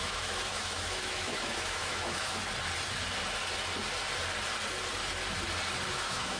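Sliced mushrooms and green chillies sizzling as they are stir-fried in a non-stick pan, a spatula scraping and turning them, over a steady hiss and low hum.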